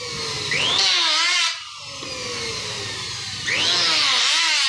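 Electric hand planer running, with two loud cutting passes along a thin wooden strip, about a second in and about four seconds in. The motor's pitch dips as each cut starts, and between passes the planer runs free at a lower level.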